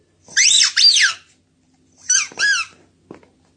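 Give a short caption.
Rubber squeaky dog toys being squeaked: a few scattered squeaks and soft knocks and rustles of handling.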